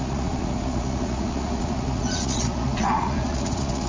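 Truck engine idling steadily, heard from inside the cab. A short hiss comes a little past two seconds in, and a brief sound about a second later.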